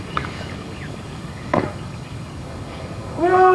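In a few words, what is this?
boot stamps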